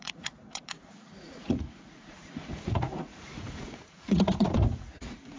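A handheld metal tally counter clicked several times in quick succession, sharp light clicks, to log a caught fish. It is followed by scattered handling knocks, and a louder cluster of thumps and knocks near the end.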